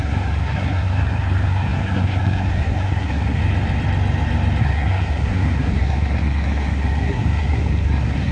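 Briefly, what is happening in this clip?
The engine of a sand dredger running steadily, driving the pump that sucks water and sand out of a barge's load. A steady low drone that holds the same speed throughout.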